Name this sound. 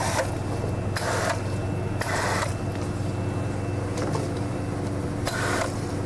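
soda fountain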